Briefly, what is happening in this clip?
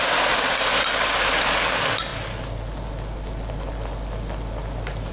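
Kitchen sounds in a sequence. First a spoon clinks a few times against a glass measuring jug as miso paste is stirred into water.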